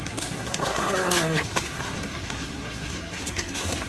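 A dog calls out once about a second in: a single pitched call lasting under a second that drops in pitch at its end.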